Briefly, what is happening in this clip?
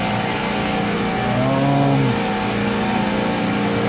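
Steady machinery hum of a running Multistack modular chiller in a plant room, a constant drone with a low electrical-motor tone.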